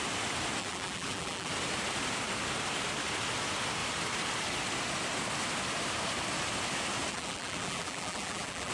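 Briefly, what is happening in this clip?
Steady rushing of flowing water, an even hiss with no change.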